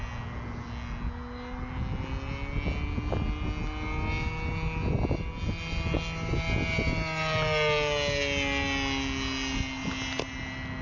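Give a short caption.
Single-cylinder two-stroke MVVS 26cc petrol engine of a large radio-controlled P-47D Thunderbolt model in flight. The engine tone falls and rises several times as the plane flies.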